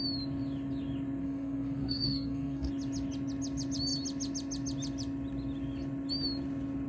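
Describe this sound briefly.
Newly hatched button quail chicks peeping.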